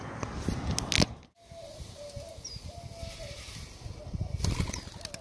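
Wings of a bird flapping as it flies off, loudest in a quick flurry about four and a half seconds in, with a dove cooing over and over in the background.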